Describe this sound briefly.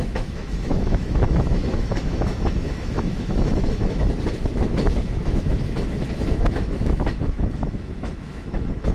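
Passenger train running, heard from an open coach window: a steady rumble with the clickety-clack of wheels over rail joints.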